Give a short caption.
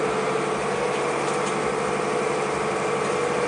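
Tractor engine running at a steady speed while driving, heard from inside the cab.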